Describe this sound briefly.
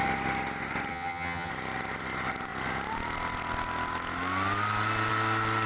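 Kioritz DMD3101 backpack blower/fertilizer spreader's 31cc two-stroke engine idling just after starting.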